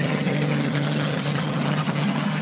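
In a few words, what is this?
tractor engine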